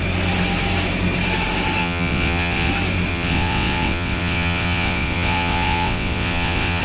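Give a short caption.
Flatbed UV printer running.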